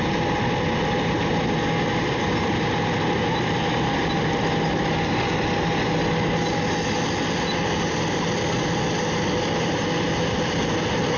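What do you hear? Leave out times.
Sit Charoen Kan Chang tracked rice combine harvester running steadily while cutting and threshing rice. Its engine and threshing machinery make a continuous loud hum with a thin, steady high whine above it.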